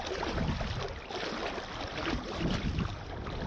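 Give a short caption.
Water splashing and slapping against the bow of a sea kayak as it is paddled through choppy sea, in an irregular run of splashes.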